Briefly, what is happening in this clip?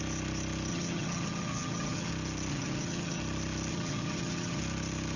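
Flux-core wire welder arc crackling and hissing steadily, with the welder turned down a little from full power, while a Champion 3400-watt inverter generator's engine runs under the welding load.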